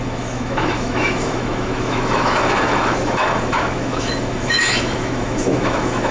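China cup and cutlery clinking a few times at a table, light sharp chinks over a steady low hum.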